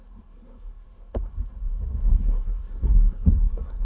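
Outrigger canoe paddling getting under way: quiet at first, then a sharp knock about one and a half seconds in and a run of uneven paddle strokes with a heavy low rumble beneath.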